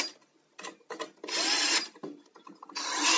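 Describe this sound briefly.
Irregular clicks, knocks and scraping of plastic and metal circular-saw parts being handled and fitted: guard pieces set down, the blade and its flange nut put on the arbor.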